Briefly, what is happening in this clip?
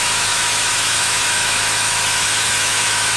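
Makita brushless 1/2-inch cordless impact wrench hammering without a break as it drives a long screw into a log, the screw going down very slow in the dense wood.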